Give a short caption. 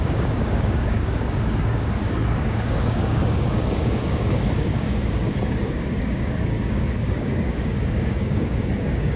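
Steady car driving noise at highway speed: engine, tyre and wind noise, with wind rushing over the microphone.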